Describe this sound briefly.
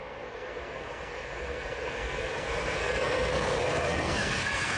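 British Rail Class 91 electric locomotive and its InterCity 225 train passing by.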